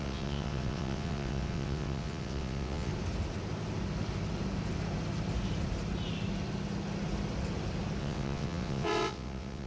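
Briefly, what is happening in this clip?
Bus engine running steadily, heard from inside the cabin, with three short honks of a vehicle horn.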